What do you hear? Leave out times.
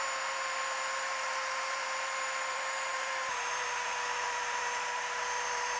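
Cordless drill spinning a hook-and-loop sanding disc of 180-grit paper against an aluminum motorcycle silencer, wet-sanding out a deep gouge with spray lubricant: a steady motor whine over a hissing scrape.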